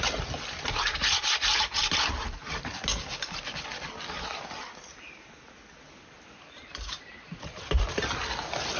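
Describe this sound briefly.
Flour being sifted through a round metal hand sieve over a large aluminium basin: a few light taps on the sieve.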